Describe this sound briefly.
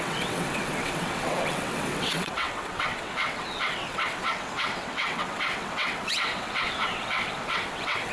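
Chukar partridge calling.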